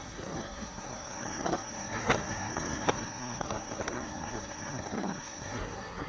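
Steady wind rush and tyre rumble from riding an electric unicycle along a paved path, heard through a camera microphone mounted on the ride, with a thin steady high tone underneath. A few sharp clicks come between about one and three seconds in.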